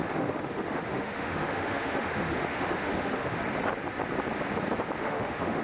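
Strong wind on the microphone over the rush of a rough sea, a steady loud noise.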